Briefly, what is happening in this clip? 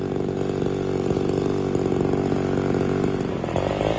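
Ported Homelite Super XL Automatic two-stroke chainsaw cutting into a block of firewood at full throttle, its pitch dipping and recovering as the chain loads up in the cut.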